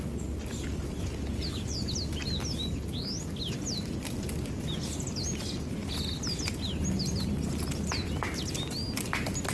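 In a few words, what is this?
cow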